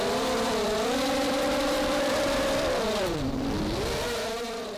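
FPV quadcopter's brushless motors and 5-inch props whining, the pitch rising and falling with the throttle as it manoeuvres, dropping low for a moment about three and a half seconds in before climbing again. The sound fades out near the end.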